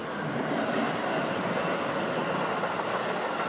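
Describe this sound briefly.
Keihan electric commuter train passing close by.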